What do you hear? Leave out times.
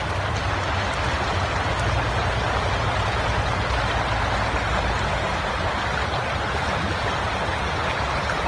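River water flowing and rippling steadily over a shallow bed, an even rushing hiss with a low rumble underneath.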